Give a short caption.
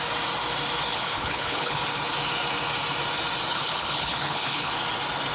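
Upright bagless vacuum cleaner running steadily, drawing air through its hose.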